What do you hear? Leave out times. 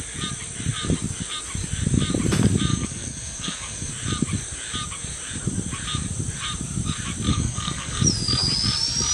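Juvenile barred owl giving two rising screeches, its begging call to its parent.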